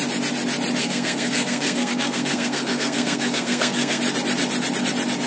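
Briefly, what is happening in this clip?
Oil pastels rubbed back and forth across paper, a continuous run of quick rubbing strokes, over a steady low hum.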